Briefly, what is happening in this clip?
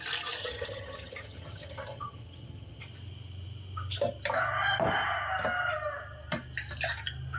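Milk being poured from a glass into plastic water bottles.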